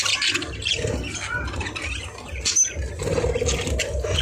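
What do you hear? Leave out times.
Budgerigars chirping and warbling in rapid, varied bursts, with quieter stretches between.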